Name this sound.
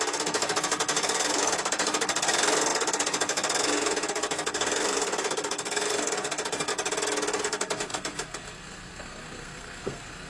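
machinery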